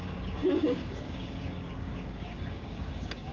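Yard poultry calling: one short, loud call about half a second in and two brief calls near the end, over a steady low background hum.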